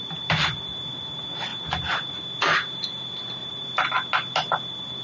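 Handling knocks of a Razer Blade Stealth 13 laptop's aluminium case being shut, turned over and set down on a desk, the sharpest knock about two and a half seconds in, then a quick run of small clicks as a Torx T5 screwdriver is fitted to the bottom-case screws. A faint steady high whine runs underneath.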